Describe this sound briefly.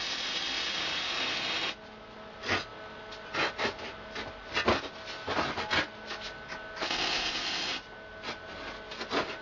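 Flux-core wire welding.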